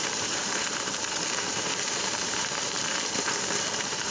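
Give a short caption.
Slices of Jeju black pork sizzling steadily on a hot ridged cast-iron barbecue grill plate, fat spitting with an even hiss.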